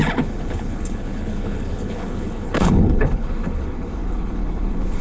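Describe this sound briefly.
Parked vehicle's engine idling steadily, heard from inside the cab.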